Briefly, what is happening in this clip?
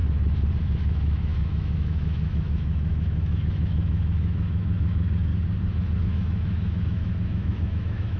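Canadian Pacific GE diesel-electric locomotives and coal hoppers of a moving freight train: a loud, steady low engine drone with wheels on rail.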